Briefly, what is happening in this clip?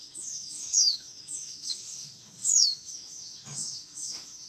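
White-eyes chirping.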